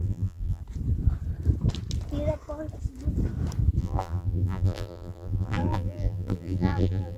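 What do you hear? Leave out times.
A woman and a child talking in short exchanges, with scattered sharp knocks in between.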